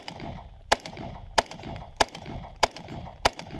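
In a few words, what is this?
shotgun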